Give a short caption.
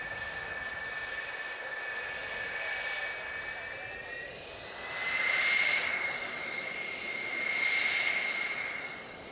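Twin J79 turbojets of an F-4EJ Kai Phantom II taxiing: a high, steady whine over a jet rush.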